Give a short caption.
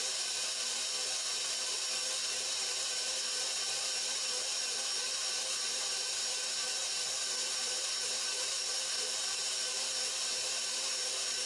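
Electric stand mixer running steadily with its dough hook kneading bread dough, a constant motor whine.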